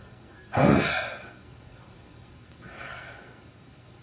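A person's breathing: one sharp, loud breath or gasp about a second in, then a softer breath near three seconds.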